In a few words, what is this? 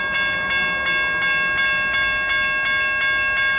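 crossing bell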